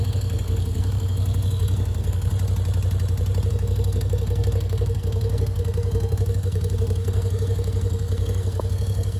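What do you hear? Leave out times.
2014 Moto Guzzi V7 Special's air-cooled 744 cc transverse V-twin idling steadily, with no revving.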